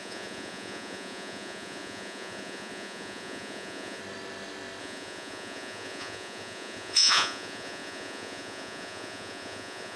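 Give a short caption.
A spoon clinking against a bowl and plate while caramel sauce is spooned over an ice cream cake.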